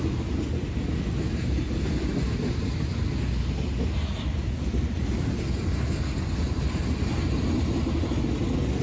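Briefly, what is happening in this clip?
Loaded coal hopper cars rolling past close by: a steady, low rumble of steel wheels on the rails.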